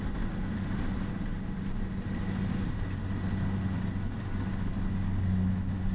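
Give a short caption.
Kubota DC-70 Plus combine harvester running steadily as it cuts rice: its diesel engine and harvesting machinery make a loud, even, low hum.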